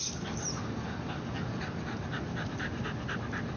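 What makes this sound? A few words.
dog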